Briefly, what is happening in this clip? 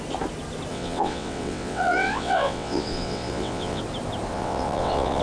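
Cat meowing.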